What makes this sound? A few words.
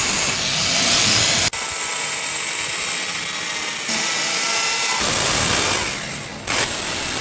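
chainsaw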